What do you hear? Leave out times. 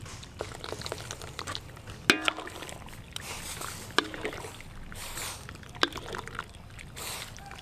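Boiled pork intestines scooped with a wooden spatula from a wok of hot water into a wire mesh strainer: water sloshing and dripping, with irregular clicks and knocks of the spatula against the strainer and wok.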